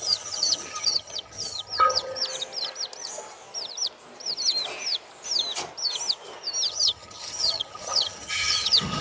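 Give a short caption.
Domestic chickens calling.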